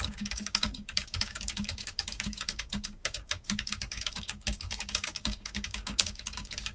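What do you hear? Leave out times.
Fast typing on a mechanical keyboard fitted with Outemu Silent Ocean silent linear switches, a muted, dampened keystroke sound with no click.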